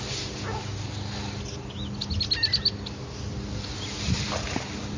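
A bird's quick run of about eight short, high chirps, a little over two seconds in, over a steady low hum, with a dull low thump about four seconds in.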